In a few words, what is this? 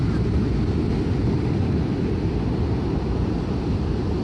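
ocean waves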